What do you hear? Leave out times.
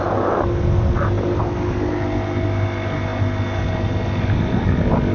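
Motocross bike engine running at steady, even revs while riding, with wind buffeting the microphone.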